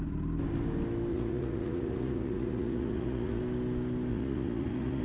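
Suzuki Hayabusa's inline-four engine running at a steady pitch while riding, with wind rushing over the helmet microphone that grows louder about half a second in.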